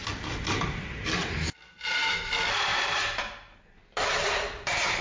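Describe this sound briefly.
Hand saw cutting a wooden handle blank clamped in a vise, in short runs of back-and-forth strokes.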